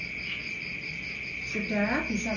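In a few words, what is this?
cricket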